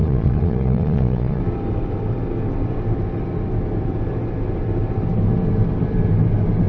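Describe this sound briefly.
Tractor engine running steadily, pulling a working round baler: a constant mechanical drone.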